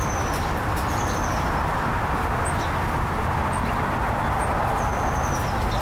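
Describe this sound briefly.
Steady road traffic noise, swelling several times as cars pass, with short high bird chips and a few brief downward-sliding calls over it.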